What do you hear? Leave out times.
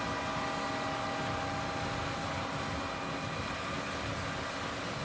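John Deere S770 combine harvester running under load while harvesting: a dense steady diesel drone with several high, steady whining tones on top.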